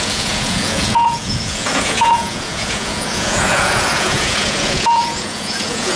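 1/8-scale brushless electric on-road RC race cars running on the track, their motors whining up and down with tyre noise as they pass. Three short beeps sound along the way, about half a second in, one and a half seconds in and near the end.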